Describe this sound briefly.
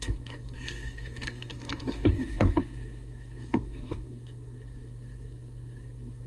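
Scattered clicks and knocks from hands handling the opened Midland 77-095 CB radio and its controls.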